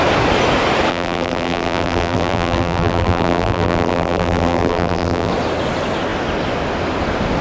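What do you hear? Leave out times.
Wind rushing over the microphone of a paraglider in flight, a steady noisy rush with low buffeting gusts.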